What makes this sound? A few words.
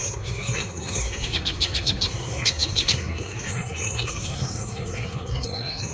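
birds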